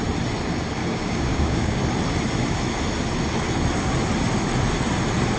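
Indian Ocean surf breaking and washing over shoreline rocks: a steady, low rumble of waves.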